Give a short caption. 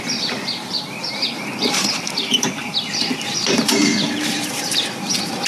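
Irregular metallic clicks, clinks and knocks of a Toyota Yaris rear drum brake's shoes, return springs and hold-down hardware being handled and fitted onto the backing plate.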